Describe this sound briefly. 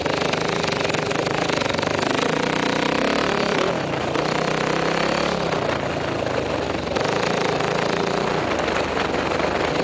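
Dirt bike engine running steadily, its pitch rising and falling as the throttle changes over a rocky trail, with a few brief knocks mixed in.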